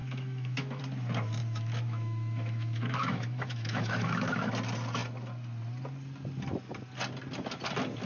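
Komatsu PC200 hydraulic excavator's diesel engine running steadily, its pitch shifting up and down as the hydraulics take load. Irregular scraping and crunching of rock and dirt break in twice, around two and a half to four seconds in and again near the end, as the bucket works the boulder against the ground.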